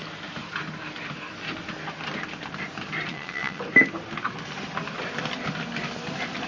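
Treadmill motor and belt running with the light patter of two Shetland sheepdogs' paws on the moving belt, and one sharp click about three and a half seconds in.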